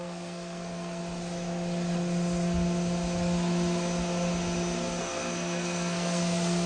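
Ambient drone from a film score: a steady low humming tone with fainter higher tones above it, under a hiss that swells over the first few seconds.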